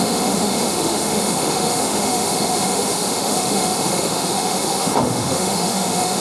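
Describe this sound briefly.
BR Standard Class 4MT 2-6-4T steam tank locomotive running, heard from its cab: a steady mechanical rumble mixed with steam hiss.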